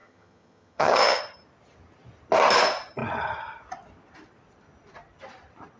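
Two sharp plastic snaps about a second and a half apart as the latches of a Scheppach TB 217 socket-set case are flipped open, followed by light clacks and rattles of the case and the tools inside as the lid is lifted near the end.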